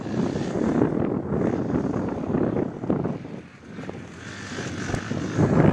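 Motocross bike engine running, its level rising and falling, with a dip about three and a half seconds in.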